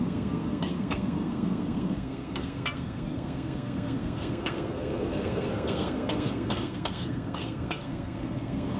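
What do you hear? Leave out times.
Egg noodles being stir-fried in a wok, sizzling, while a metal wok ladle scrapes and pushes them against the pan in scattered strokes. Under it runs the steady rush of the gas wok burner.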